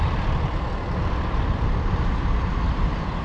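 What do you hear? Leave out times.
Train horn sounding in blasts over a steady low rumble.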